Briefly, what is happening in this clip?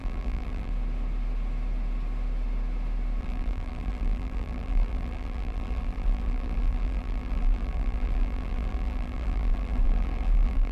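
A heavy engine running steadily at an unchanging speed: a low, constant hum with a fixed tone over it and no revving.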